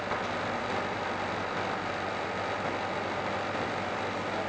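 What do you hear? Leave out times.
Steady hum and rush of a large floor-standing air-conditioning unit running.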